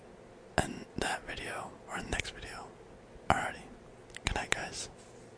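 A man whispering close to the microphone in short phrases, with a few sharp clicks between them, trailing off about five seconds in.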